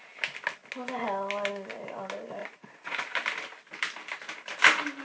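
Girls talking quietly over a run of small clicks and knocks from items being handled near a glass bowl, with one sharper knock about four and a half seconds in.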